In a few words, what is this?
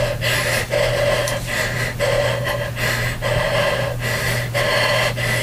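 breathing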